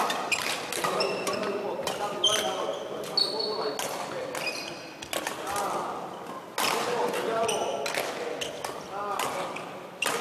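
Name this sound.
badminton racket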